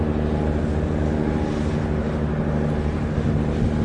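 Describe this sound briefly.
Large container ship's machinery giving a steady low drone of several hum tones over a rumble, growing slowly louder as the ship passes close.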